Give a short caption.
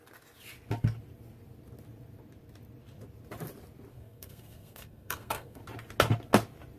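Clear acrylic cutting plates, a metal die and a small die-cutting machine being handled and set in place: scattered sharp plastic clicks and knocks.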